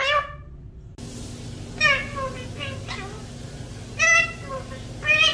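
Indian ringneck parakeets calling in short pitched squawks. Two calls come close together at the start, then after a brief lull single calls come roughly a second apart, some sliding down in pitch.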